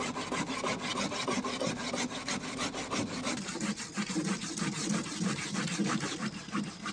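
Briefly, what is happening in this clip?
Raw cassava being grated on a metal hand grater over a stainless-steel tray.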